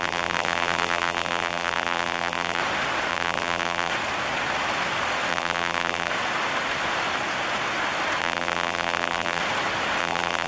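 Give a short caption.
Heavy rain falling steadily on clay tile roofs: a dense, even hiss of drops.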